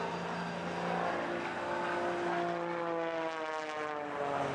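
Single-engine propeller aerobatic plane's engine running. About halfway through, a fresh surge of engine sound comes in, and its pitch slowly falls toward the end.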